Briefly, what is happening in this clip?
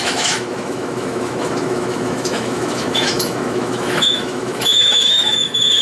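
Loaded engine hoist rolled across concrete: its casters rumble and give a thin, high squeal in short stretches.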